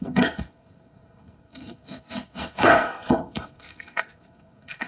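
Dry onion skin crackling as it is peeled off, then a chef's knife cutting through an onion onto a cutting mat on the counter: a run of irregular sharp knocks, the loudest about three seconds in.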